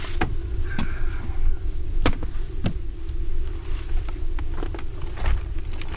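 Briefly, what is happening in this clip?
Knocks, clicks and rattles of gear being shifted around in a sedan's open trunk, over a steady low hum.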